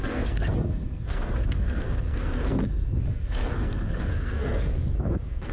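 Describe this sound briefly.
Mountain bike ridden fast down a dirt jump trail. Wind buffets the microphone with a heavy rumble under a steady noise of tyres on dirt, and the bike knocks sharply several times over bumps and landings.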